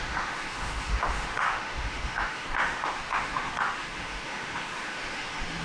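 Chalk writing on a blackboard: an irregular run of short taps and scrapes as letters are written. There is a pause of about a second and a half before it starts again near the end.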